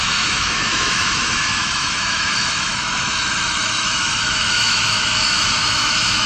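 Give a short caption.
Boeing 747-400 taxiing past with its four Pratt & Whitney PW4056 turbofans running at taxi power: a steady loud jet roar and whine.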